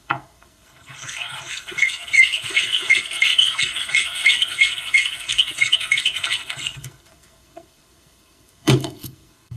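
Sinclair case trimmer cutting the mouth of a brass rifle case as its handle is spun: an even metal-on-brass scraping chatter with about three peaks a second, lasting about six seconds. It is preceded by a couple of small clicks and followed near the end by a sharp knock as the case is handled in the collet.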